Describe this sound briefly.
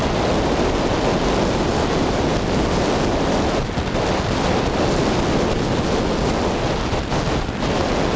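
Steady, loud wind buffeting the microphone of a camera moving fast along a road, a rushing noise heaviest in the low end.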